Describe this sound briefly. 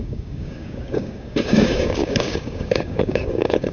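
Outdoor background noise.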